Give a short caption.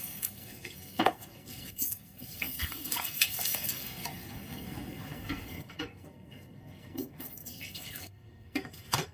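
Kitchenware being handled.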